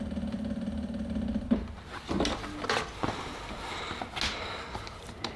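Cobra Class 3 industrial leather sewing machine stitching slowly through thick vegetable-tanned leather, its brushless servo motor humming steadily, then stopping about one and a half seconds in. Knocks and rustles of the heavy leather belt being moved follow, with a sharp click about four and a half seconds in, the loudest sound.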